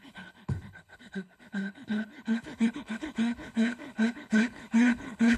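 A man panting fast and hard, short voiced breaths about three a second that grow louder toward the end. A dull bump about half a second in.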